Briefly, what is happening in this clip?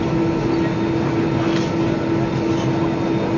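Steady jet engine and airflow noise inside the cabin of an Airbus A320-214, with a constant hum from its CFM56 turbofans over the rushing air.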